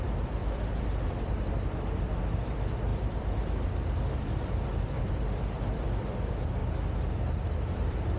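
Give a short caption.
Steady low rumble and rushing noise of a boat under way: engine drone mixed with the rush of water and air, unchanging throughout.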